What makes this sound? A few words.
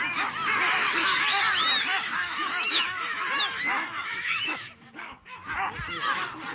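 baboon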